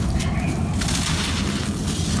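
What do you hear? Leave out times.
Dry lumps of red dirt crumbling in bare hands.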